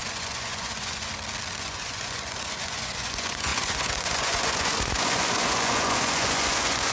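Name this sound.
fountain firework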